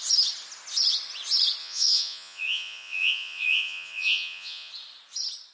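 Small birds chirping: a string of short high calls, roughly two a second, with a run of short hooked notes a little lower in pitch in the middle, over a faint steady hiss. The chirping stops just before the end.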